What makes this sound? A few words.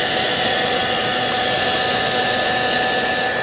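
heat gun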